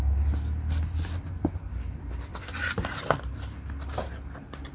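Corrugated cardboard box being opened by hand: the flap lifted and the box handled, with a few light clicks and brief rustles of cardboard.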